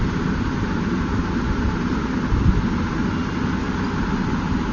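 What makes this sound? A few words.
background noise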